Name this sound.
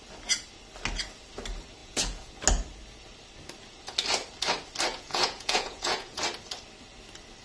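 utensil knocks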